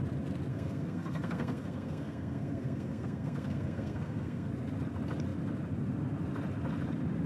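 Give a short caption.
A heavy truck's diesel engine runs steadily while driving, over road noise and a few light rattles.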